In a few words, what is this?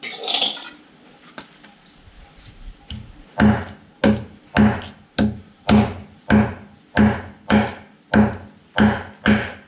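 knife chopping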